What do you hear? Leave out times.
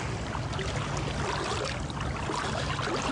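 Small Gulf of Mexico waves washing and lapping at the water's edge, with irregular splashes of steps wading through shallow water.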